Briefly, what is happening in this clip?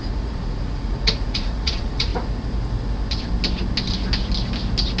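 A cat's paws squeaking and tapping against a frosted glass pane in a series of short, sharp strokes.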